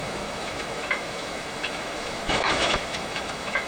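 Microsoft Excel's Modern feedback sound for inserting cells: one short, soft cue about two and a half seconds in, confirming the insert. A faint click comes about a second in.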